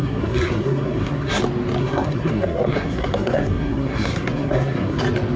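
Saint Bernard gnawing a hard plastic-like chew bone, with irregular clicks and scrapes of teeth on the toy. The clicks are densest about halfway through. A steady low hum runs underneath.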